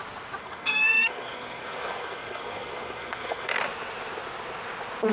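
Honeybees humming from an opened package. A single honking bird call comes about half a second in, and a metal hive tool makes several sharp knocks and taps on the wooden package box in the second half, the last one the loudest.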